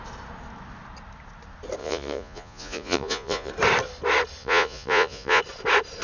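Beekeeping smoker's bellows pumped in a steady run of short puffs, about two or three a second, starting about two and a half seconds in, after some rustling as tinder is pushed into the can. Each puff blows air through the firebox to get freshly lit tinder smouldering.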